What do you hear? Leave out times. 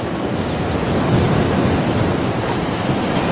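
Ocean surf: waves washing in.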